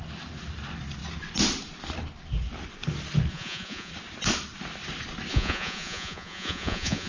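Handling of a rain jacket: two sharp clicks about three seconds apart, with faint rustling and a few soft knocks in between.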